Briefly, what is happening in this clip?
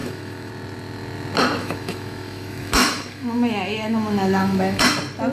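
A kitchen knife cutting pineapple rings on a ceramic plate.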